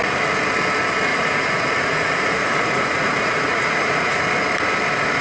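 Steady machine-like hiss and hum, with one short click about four and a half seconds in.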